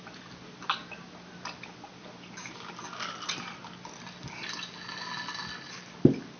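Drinking sounds: quiet sips and swallows from glasses, with faint clicks. About six seconds in, a single sharp thump as a glass is set down on the table.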